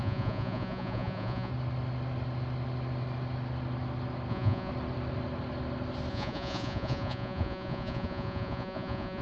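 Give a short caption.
Mercedes-Benz MBE900 6.4-litre inline-six turbo diesel of a 2007 Freightliner M2 refuse truck running at a steady speed.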